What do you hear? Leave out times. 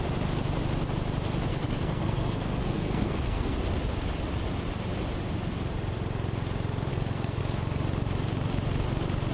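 Motorcycle engine running steadily at road speed, mixed with wind rush on the microphone.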